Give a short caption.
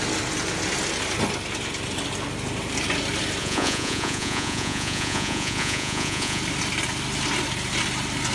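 Small single-cylinder petrol engine of a walk-behind hazelnut harvester with a rotating sweeper brush, running steadily under load while the brush sweeps leaves, dirt and nuts off the ground with a constant rushing noise.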